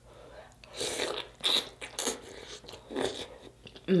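A person eating: a few separate biting and chewing sounds, the loudest about one and a half seconds in, then a short hummed 'mm' near the end.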